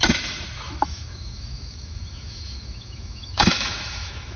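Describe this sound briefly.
A 10-pound steel sledgehammer striking the steel head of a diamond splitting wedge driven into a large log round.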